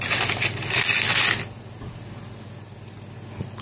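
Rustling, scraping handling noise from hands moving things on the workbench and handling the camera, lasting about a second and a half. After that, only a faint steady low hum remains, with one small click near the end.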